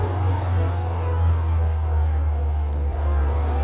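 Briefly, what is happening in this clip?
Cabin drone of a Honda Civic Type R's B16B four-cylinder engine under way, with tyre and road noise from the wet road.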